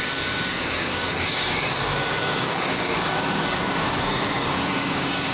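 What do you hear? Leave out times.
Rotary tattoo machine's small electric motor running with a steady buzz.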